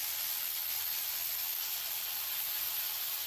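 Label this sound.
spray hiss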